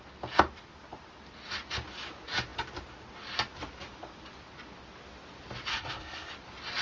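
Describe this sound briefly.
Small knife paring shavings off the wooden tenon of a walking-stick shank: irregular short scrapes and clicks.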